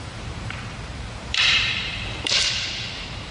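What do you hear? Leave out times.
Pair of martial-arts sticks clacked together in a double-stick form.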